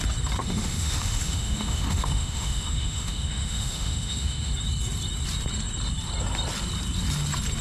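Wire-mesh fish trap rustling and rattling as it is handled and the catch is worked out of it, with a few sharp clicks and knocks. A steady high-pitched insect trill runs underneath.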